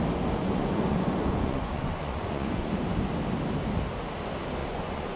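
Steady rushing of river water, with wind buffeting the microphone.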